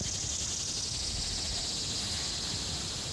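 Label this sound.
insects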